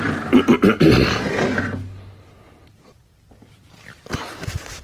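Hand tools knocking and rattling against an automatic transmission case: a cluster of sharp knocks in the first two seconds, then a pause, then a few lighter taps near the end.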